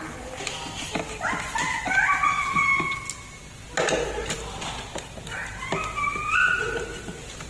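Knocks and clicks of a woofer being pried and lifted out of a speaker cabinet, the sharpest knock about halfway through. Two high, wavering squeaks of a second or so each come in between.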